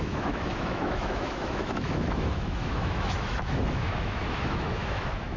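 Strong wind buffeting the action camera's microphone while windsurfing, over water rushing and splashing past the board.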